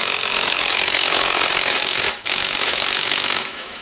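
Impact wrench hammering on the crankshaft pulley bolt in two long bursts with a short pause between, stopping near the end as the bolt breaks loose.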